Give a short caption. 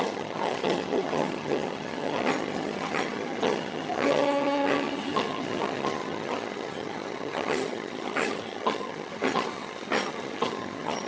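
MEMU electric local train running past close by, its wheels clicking over the rail joints in an uneven rhythm.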